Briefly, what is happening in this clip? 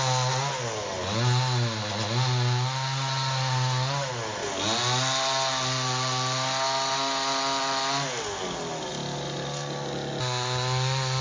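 Chainsaw engine running loud and revving up and down over and over.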